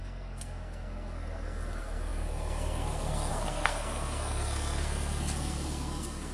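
A car driving past close by, the rumble of its engine and tyres swelling to a peak partway through and then easing off, with one sharp tick as it passes.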